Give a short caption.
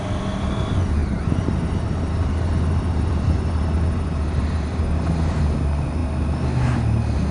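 Motorcycle engine running as the bike is ridden, heard from the rider's helmet over wind noise.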